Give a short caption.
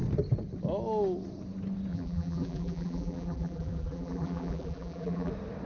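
Electric bow-mount trolling motor, steered by a foot pedal, running at a steady hum.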